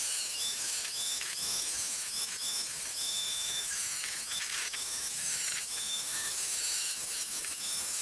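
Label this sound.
angle grinder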